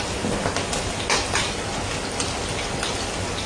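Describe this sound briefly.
Diced potatoes with garlic and onion frying in oil in a pan, a steady, even sizzle.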